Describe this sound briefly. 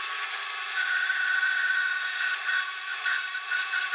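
Angle grinder running at speed, driving a flexible shaft with a pear-shaped rotary burr that grinds into wood: a steady motor whine with the uneven rasping of the burr cutting the board.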